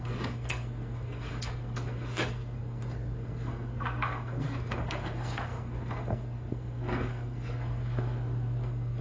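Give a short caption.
Scattered clicks and light knocks from UPPAbaby Vista V2 stroller parts being handled and fitted together during assembly, over a steady low hum.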